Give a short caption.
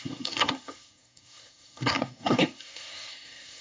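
Hands fitting the cover and screws of a BMW N53 throttle body: irregular small clicks, taps and clatter of plastic and metal parts.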